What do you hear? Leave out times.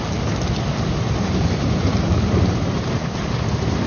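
Steady rain falling in a thunderstorm, over a continuous low rumble.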